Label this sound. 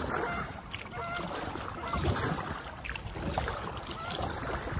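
goose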